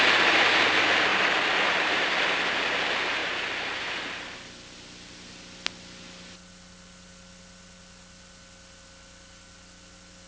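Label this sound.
noise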